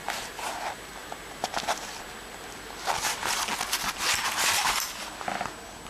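Rustling and crinkling of the Korum Ruckbag XL's top flap and its clear plastic waterproof mesh pocket as a hand presses and handles them. The sound comes in short scattered bursts that grow busier and louder about halfway through.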